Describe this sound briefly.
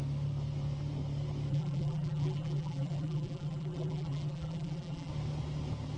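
Vehicle engine running steadily while driving on a dirt road.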